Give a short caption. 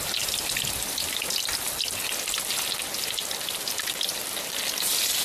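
Battered river crabs deep-frying in hot oil in a large metal wok, the oil sizzling and crackling.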